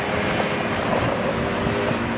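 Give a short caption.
Small quad bike (ATV) engine revving as it pulls away.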